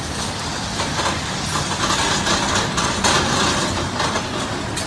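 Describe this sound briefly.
A Lisbon Remodelado tram approaching and passing close.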